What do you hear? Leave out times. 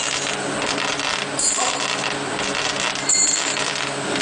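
POSSIBLE PBLE-1290 CO2 laser engraving machine etching glass: a dense, irregular crackle of rapid ticks as the head scans over the glass, over a steady low hum.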